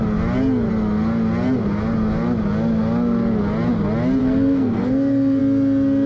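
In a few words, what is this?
snowmobile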